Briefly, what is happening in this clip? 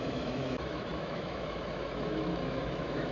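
Radio-controlled scale model trucks running with simulated diesel truck engine sound from their onboard sound modules, steady throughout, over a constant background din.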